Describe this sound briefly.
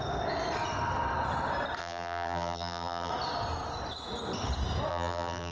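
Volleyball rally on a hard gym court: many short, high squeaks of sneakers on the floor, with thuds of the ball being hit.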